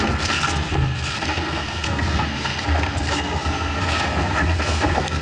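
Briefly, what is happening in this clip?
Water rushing and splashing around a kayak hull as the paddler strokes through choppy waves, the paddle blades slapping in and out of the water irregularly, over a steady low rumble.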